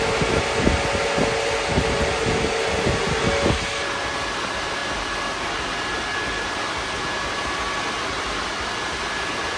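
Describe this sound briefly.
Two 12-inch Derale and Spal electric radiator fans running at full speed on a 12-volt battery, a steady loud rush of air with a hum, pulling air through a stock single-row radiator.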